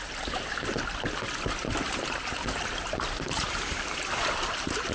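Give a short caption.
Muddy overflow water from a full pond running and trickling down a shallow channel through grass, with scattered short knocks.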